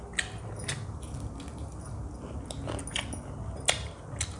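Close-up eating sounds: chewing with short, sharp wet clicks and smacks, the loudest a little under four seconds in, while fingers mix rice and chicken curry on a metal plate.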